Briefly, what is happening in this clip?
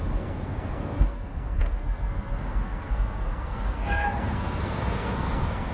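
City street traffic, cars and engines going by, heard from a moving bicycle over a steady low rumble.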